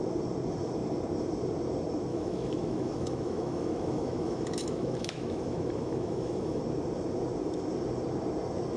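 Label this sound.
hammer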